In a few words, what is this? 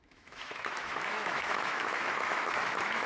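audience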